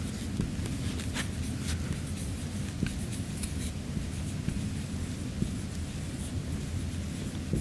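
Red marker pen writing on a whiteboard: faint, short scratchy strokes and light taps as each letter is drawn.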